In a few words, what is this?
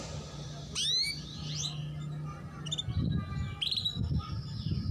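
canary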